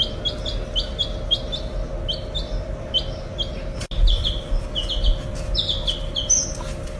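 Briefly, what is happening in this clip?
Baby chick peeping.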